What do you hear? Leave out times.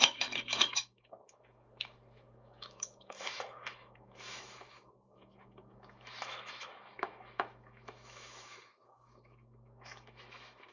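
Knife and fork scraping and clicking against a china plate while cutting fried breakfast food, with bouts of crunchy chewing. The sounds come in irregular spells with short quiet gaps between.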